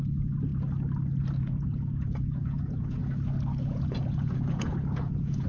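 Boat engine idling with a steady low hum while the boat drifts, with a couple of sharp clicks near the end.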